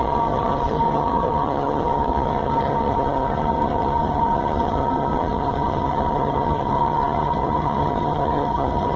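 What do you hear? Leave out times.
Inside a CSR-built electric multiple unit under way.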